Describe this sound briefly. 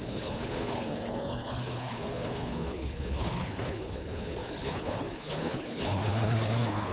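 String trimmer engine running as the line cuts grass, its speed rising and falling.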